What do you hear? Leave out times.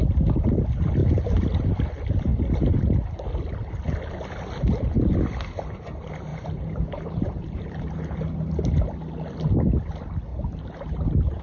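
Wind gusting over a phone microphone.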